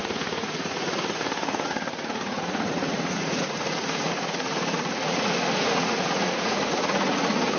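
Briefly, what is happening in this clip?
UH-60 Black Hawk military helicopter flying low and hovering over a pond, its rotor beating loud and steady.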